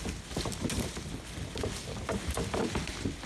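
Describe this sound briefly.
Highland cattle browsing on felled alder branches: irregular rustling of leaves and sharp snaps and cracks of twigs as they tear off leaves and shift the branches.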